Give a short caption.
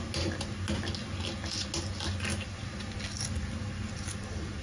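Hard-boiled eggs being cracked and peeled by hand in a steel pot of water.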